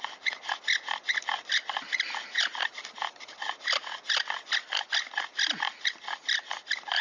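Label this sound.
bow drill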